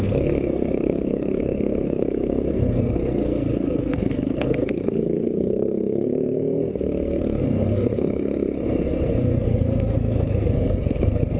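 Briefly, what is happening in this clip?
Enduro dirt bike engine running under load while ridden over rough ground, its revs repeatedly climbing and dropping back as it is accelerated and shifted. A few sharp knocks and clatter from the bike over rocks.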